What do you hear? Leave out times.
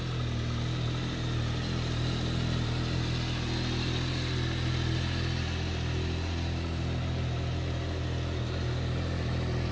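Yamaha Tracer 9 GT's 890 cc inline three-cylinder engine idling steadily.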